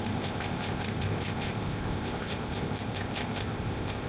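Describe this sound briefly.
Close-miked crackle and scratch of coarse hair as a plastic comb and fingers pick out cornrows.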